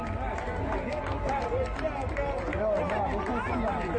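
Several spectators' voices talking over one another in the stands, with no single clear speaker, over a steady low rumble.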